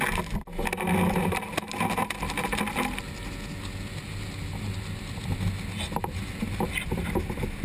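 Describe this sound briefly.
Outboard-powered flat-bottom boat running, with a steady low engine hum under loud rushing and splashing water at the waterline.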